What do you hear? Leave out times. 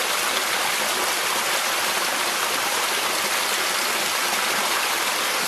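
Rapid, turbulent water of a small river rushing and splashing, recorded close up: a steady, unbroken rush with no change in level.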